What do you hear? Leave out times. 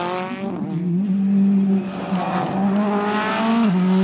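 Rally cars driven flat out, one pass after another. The engines rev up through the gears and drop back on each lift and shift, with tyres skidding on the loose road surface.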